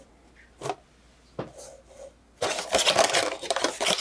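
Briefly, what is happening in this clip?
Plastic cling film crinkling and tearing in loud, irregular bursts as it is pulled off the roll and stretched over a glass food container.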